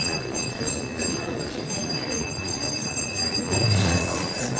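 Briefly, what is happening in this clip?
Room noise of a busy communal dining hall and kitchen: scattered clinks and knocks of dishes and cutlery with indistinct children's voices, over a steady high-pitched whine.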